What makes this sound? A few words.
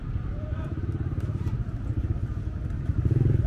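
motorbike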